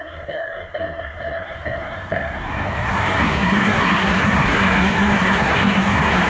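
Level crossing warning bell ringing its repeated 'kan-kan' tone, about two strikes a second. About two and a half seconds in, an electric train starts rushing past over the crossing, and its loud running noise with a low hum drowns out the bell.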